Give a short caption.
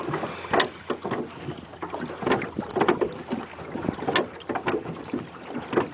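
Irregular knocks and thuds in a small boat, over wind on the microphone.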